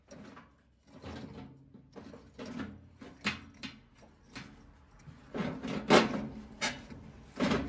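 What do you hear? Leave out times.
Sheet-metal HVAC blower housing being handled and shifted about on stone, giving irregular clunks, knocks and scrapes.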